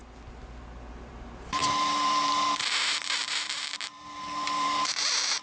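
MIG welder arcing in three stretches of steady crackle with a hum under it, starting about one and a half seconds in and breaking off briefly twice.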